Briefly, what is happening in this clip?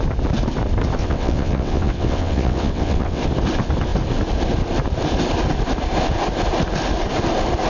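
Freight train of rail tank cars rumbling past close by.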